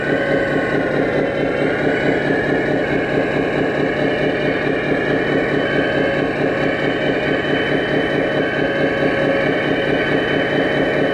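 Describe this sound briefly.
RC Hitachi Zaxis 330 hydraulic excavator working: a steady whine from its hydraulic pump over a rapid, even, engine-like pulsing. The whine's pitch dips and shifts slightly now and then as the arm and bucket move under load.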